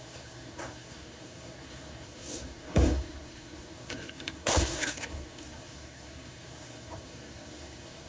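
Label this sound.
microwave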